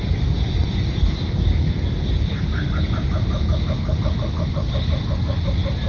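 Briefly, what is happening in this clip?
Dusk outdoor ambience: a steady high drone of insects over a low rumble.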